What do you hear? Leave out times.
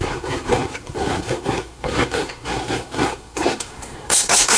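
Metal palette knife scraping oil paint in many short strokes.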